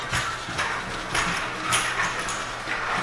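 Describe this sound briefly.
Child's kick scooter rolling over a tiled floor, its small hard wheels clacking over and over.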